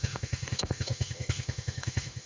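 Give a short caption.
20 HP single-cylinder diesel engine running at a steady, low idle.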